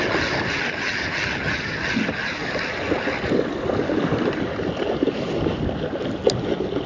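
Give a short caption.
Wind buffeting the microphone over water lapping against a small aluminium boat's hull.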